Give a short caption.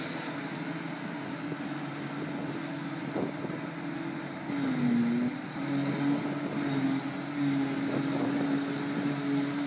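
Claas Jaguar self-propelled forage harvester working, chopping grass for silage.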